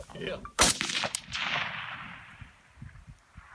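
A rifle shot about a second in, very loud and sharp, followed by fainter cracks and a rolling echo that dies away over the next second or two.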